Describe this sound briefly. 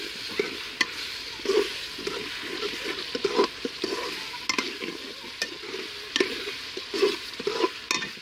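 Steel ladle stirring and scraping potato and eggplant pieces frying in an aluminium pot, with a steady sizzle and repeated clinks against the pot.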